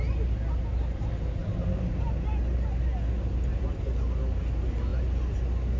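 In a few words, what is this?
car horn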